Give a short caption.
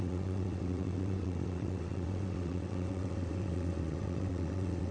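Cabin noise of a small high-wing propeller plane in cruise: the engine and propeller make a loud, steady drone with a strong low hum.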